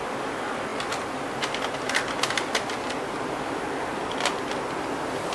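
A cat crunching dry kibble from a plastic tray: irregular crisp clicks and crunches, bunched in the first half, with a few more later, over a steady low hiss.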